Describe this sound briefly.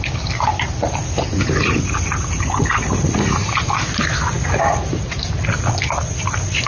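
Dog chewing a piece of watermelon.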